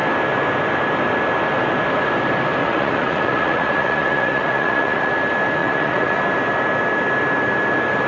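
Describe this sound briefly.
Aérospatiale AS350B Squirrel helicopter in flight, heard from inside the cabin: a constant loud rush with steady high whines.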